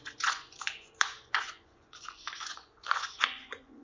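Dry crunching of a candy-studded cookie being picked apart by fingers: a run of short, irregular crunches, the sharpest about a second in, that stop near the end.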